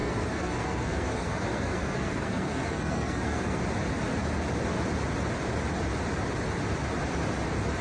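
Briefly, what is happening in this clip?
River water pouring over the drops of a stepped riverbed: a steady, unchanging rush.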